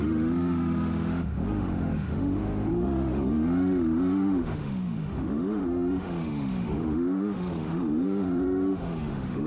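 Honda CRF250R dirt bike's four-stroke single-cylinder engine revving hard and falling back again and again under the rider's throttle, with short breaks in the engine note as the throttle is chopped or a gear is changed.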